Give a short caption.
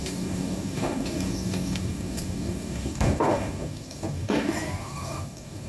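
Garlic butter and thyme sizzling steadily in a nonstick frying pan. A few sharp knocks break in.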